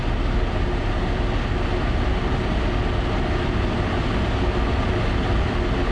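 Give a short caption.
Steady running noise of a ferry under way, heard on the open deck: a low engine and machinery hum with a rush of wind and sea.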